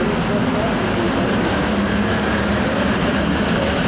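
Steady outdoor background noise: an even low rumble with a faint hum, with no distinct event.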